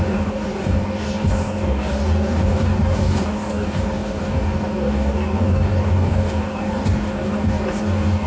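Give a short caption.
Delivery van's engine idling: a steady hum over a low rumble that stays level throughout.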